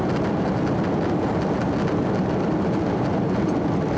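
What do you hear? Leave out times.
Airbus A330-300's Rolls-Royce Trent 700 turbofan engines at high power, heard from inside the cabin as a steady, dense rumble, with the wheels rolling down the runway during the take-off run.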